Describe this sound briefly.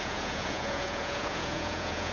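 River ferry's engine running steadily while the boat idles at the pier, a low hum under a constant rushing noise.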